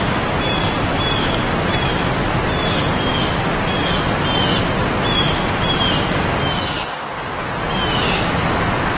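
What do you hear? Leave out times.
Waterfall pouring steadily over a stone weir into a pool, a constant rush of water, with a small bird repeating short high chirps over it throughout.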